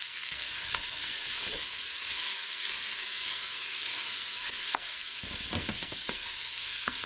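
Chopped carrots, celery, onion and garlic sizzling in olive oil in a stainless steel stockpot as they sauté, stirred with a wooden spoon. The spoon scrapes and knocks against the pot about two-thirds of the way in, then gives a quick run of light taps near the end.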